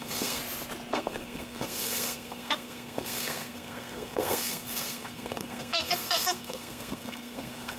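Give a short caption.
Plush squeaky gecko toy squeaking in short, repeated bursts while a pug chews it, with scuffling of the toy's fabric between squeaks.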